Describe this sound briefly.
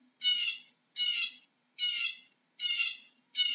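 Eurasian bullfinch calling.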